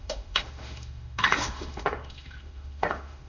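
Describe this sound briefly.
Metal clanks and knocks as a transfer case is worked loose and pulled off the back of an E4OD automatic transmission.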